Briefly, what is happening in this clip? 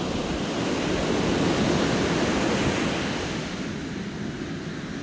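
Sea waves breaking and washing up a sandy beach, a steady rush of surf that swells and fades as each wave comes in.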